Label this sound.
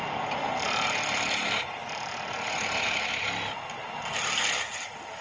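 wood lathe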